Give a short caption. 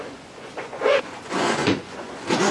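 Things being handled and moved about a room while tidying up.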